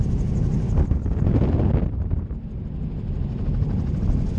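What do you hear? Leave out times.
Wind rush and rotor noise heard on board a gyroplane as it descends and lands, loud and steady.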